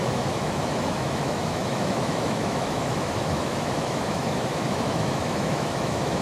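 Steady rushing noise of river water, with wind on the microphone.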